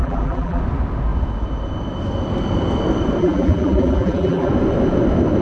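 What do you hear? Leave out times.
Helsinki tram running on its rails: a steady rumble of wheels and motor with a faint thin high whine over it.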